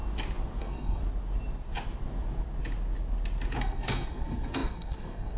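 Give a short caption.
Metal clicks and knocks from a large slotted metal sewing clamp being handled and its hinged top plate lifted open.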